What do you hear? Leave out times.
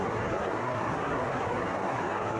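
Storm-swollen floodwater rushing and churning, a steady even rush of water noise.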